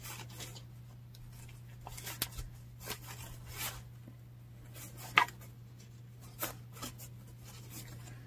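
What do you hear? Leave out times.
Wired fabric ribbon rustling and crinkling in scattered short bursts as bow loops are twisted and fluffed by hand, over a faint steady low hum.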